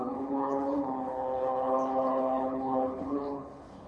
Muharraq, Bahreïn - Appel à la prière 11h36
Muharraq - Jamsheer House - Barhain
Appel à la prière de 11h36
محافظة المحرق, البحرين, 2 June